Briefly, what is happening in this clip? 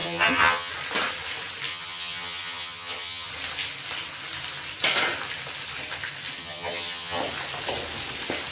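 Food sizzling in hot oil in a pan and being stirred, with scraping clicks through a steady hiss.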